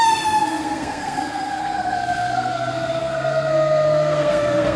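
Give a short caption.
Fire engine siren wailing. Its pitch sweeps up and down several times.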